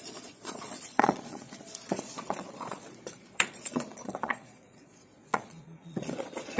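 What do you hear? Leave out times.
Irregular clinks, knocks and scrapes of hand bricklaying: broken brick pieces and a steel mortar pan being handled and set down.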